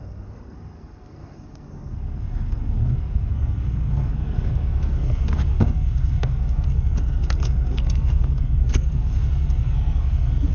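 Tow truck's diesel engine idling, a steady low rumble that gets louder about two seconds in, with a few metallic clinks and jangles from gear being carried.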